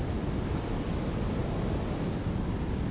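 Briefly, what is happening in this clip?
Turbulent white water rushing out of a hydro canal spillway, a steady loud wash of noise, with wind buffeting the microphone.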